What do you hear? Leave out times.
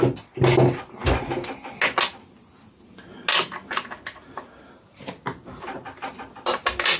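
Chainsaw maintenance on a Stihl MS441.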